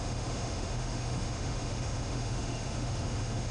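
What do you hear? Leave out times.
Steady mechanical hum and whir of household machines running, such as a clothes dryer, washing machine and 3D printer.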